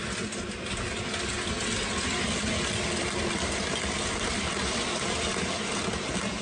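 Postwar Lionel O gauge train, a 671 turbine locomotive pulling metal passenger cars, running on three-rail track past the microphone. It makes a steady rumble of motor and wheels with many light clicks, dying away near the end.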